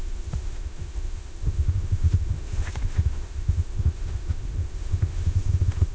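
Wind buffeting the microphone on an exposed mountain ridge: a heavy, uneven low rumble that keeps pulsing.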